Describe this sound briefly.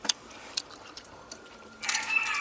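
Sharp clicks and clinks of snail shells and utensils.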